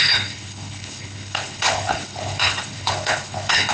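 Metal spoon stirring and scraping against a ceramic plate, mixing wet tomato sauce with chopped coriander and parsley. A string of short clinks and scrapes, the loudest just after the start.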